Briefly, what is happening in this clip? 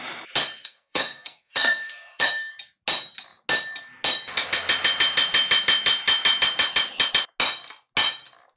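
Hand hammer striking steel over and over, driving a new bearing into the eye of a semi truck's V-bar torque rod.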